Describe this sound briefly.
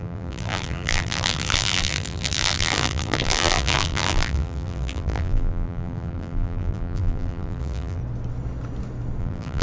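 A plastic trading-card pack wrapper being torn open and crinkled.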